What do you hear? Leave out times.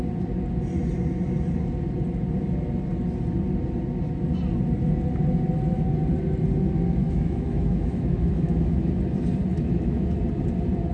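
Airbus A320 cabin noise from a window seat behind the wing.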